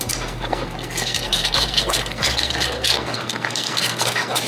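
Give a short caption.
Rottweilers eating dry kibble from metal dog bowls: continuous irregular crunching and chewing, with clinks of kibble against the bowl.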